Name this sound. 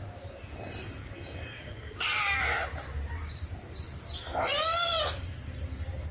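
cat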